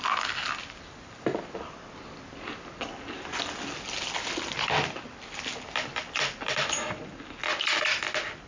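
Crunching and chewing of crispy fried chicken, mixed with the crinkling of clear plastic food gloves as pieces are handled in a glass bowl. Sharp crackles come in clusters, the densest about eight seconds in.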